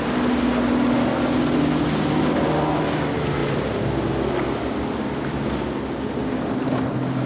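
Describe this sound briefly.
Center-console boats with outboard engines running fast past through chop: rushing water and spray from the hull.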